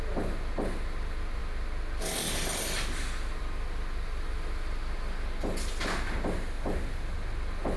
Beitou, Taipei - Being renovated house
Taipei City, Taiwan